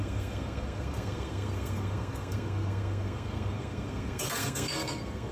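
A quick cluster of clinks from kitchenware, with a brief ringing tone, about four seconds in, over a steady low hum.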